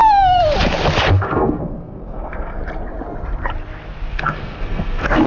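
A short high yell that falls in pitch as a swimmer jumps, then a splash as he plunges into a waterfall pool, followed by muffled gurgling and bubbling as the action camera goes underwater with him.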